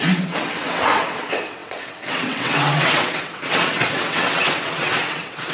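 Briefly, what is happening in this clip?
A clear plastic bag being handled, rustling and crinkling in irregular bursts.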